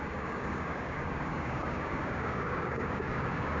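Steady outdoor background noise, a low rumble with a rushing hiss, getting slightly louder over the seconds, with a couple of faint knocks about three seconds in.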